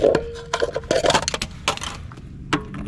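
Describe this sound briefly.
Scattered metal knocks, clanks and rattles of scrap being handled.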